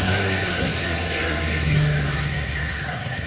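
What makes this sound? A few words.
van engine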